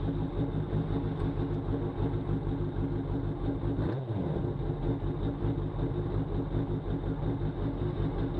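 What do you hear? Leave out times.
Engine of an Elia Avrio ST 09 Evo sports-prototype race car, heard from the cockpit.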